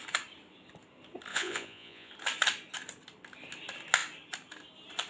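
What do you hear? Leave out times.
Plastic pyramid-shaped puzzle cube being twisted by hand.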